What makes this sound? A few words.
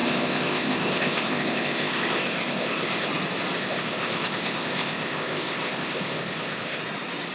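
horn and noise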